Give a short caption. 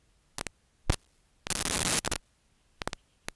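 Trail camera audio: after a silent start, a string of sharp crackles and two short bursts of static hiss, with dead silence between them.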